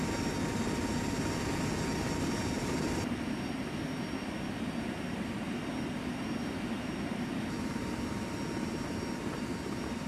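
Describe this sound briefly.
Steady aircraft noise in flight from the open rear ramp of an HC-130J tanker, with HH-60 Pave Hawk helicopters flying close behind during helicopter air-to-air refuelling: a dense rush of engine, propeller and wind noise with helicopter rotor noise and a faint steady whine.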